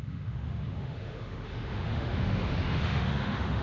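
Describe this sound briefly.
De Havilland Mosquito's twin Rolls-Royce Merlin piston engines droning in a low pass.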